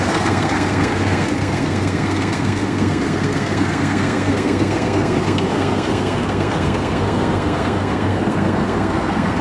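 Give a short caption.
Rice combine harvester running steadily while cutting rice: a continuous engine hum with a pulsing low beat under a broad mechanical clatter, gradually fainter as the machine moves away.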